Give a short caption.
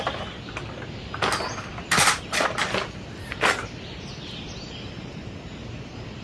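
Cardboard toy boxes being handled and stacked.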